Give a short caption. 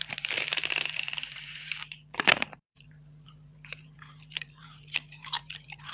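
Close-miked eating of sweets.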